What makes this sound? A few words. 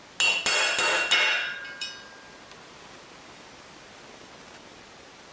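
hammer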